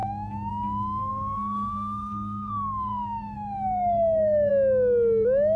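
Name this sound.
siren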